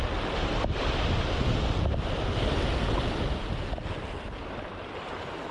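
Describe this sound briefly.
Small sea waves washing over and around shoreline rocks.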